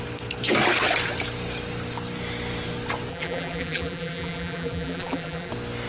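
Water splashing and trickling in a fish tank as the siphoning of a water exchange is stopped, with one louder splash about half a second in, over a steady low machine hum.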